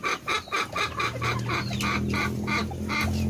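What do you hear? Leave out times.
Chickens clucking.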